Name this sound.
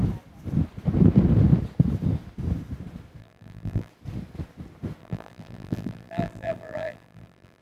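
wind noise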